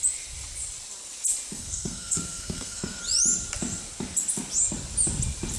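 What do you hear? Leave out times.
Ingram's squirrel gnawing a hard jerivá palm nut with its incisors.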